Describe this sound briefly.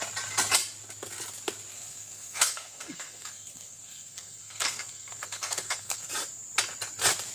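Mechanical jerk-action palm harvesting sickle (egrek sentak) on a long pole hacking at an oil palm's frond bases and bunch stalk.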